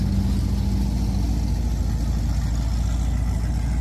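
Car engine running at low revs with a deep, steady rumble.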